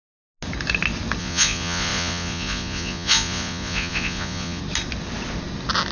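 A hand-held pipette clicking three times, evenly about a second and a half apart, with a few fainter ticks, over faint room tone.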